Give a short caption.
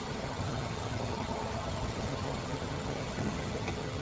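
Many honeybees buzzing steadily around an opened hive, a stirred-up colony. A few sharp knocks break through.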